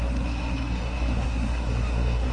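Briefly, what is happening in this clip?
Steady low droning hum with hiss, with a faint regular throb in it and no single events.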